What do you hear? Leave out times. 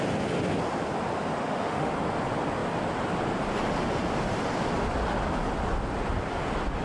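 Ocean surf breaking and washing in, a steady rushing noise that swells and eases slowly.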